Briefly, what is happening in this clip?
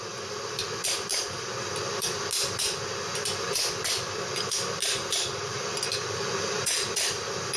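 Small hammer tapping a drift around the outer race of a ball bearing to drive it into a Lister D crankshaft bearing housing.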